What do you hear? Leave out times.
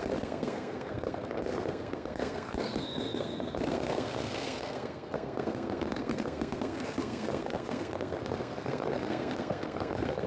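A dense, continuous barrage of fireworks: many bangs and crackles overlapping without a break, with a few short whistles through it.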